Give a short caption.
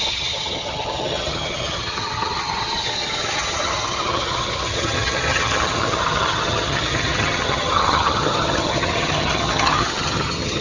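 Aerosol can of expanding spray foam sealant hissing steadily as a bead is laid along the wall's bottom edge to seal gaps.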